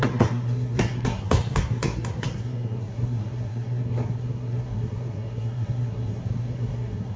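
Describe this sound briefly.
Steady low hum of kitchen machinery.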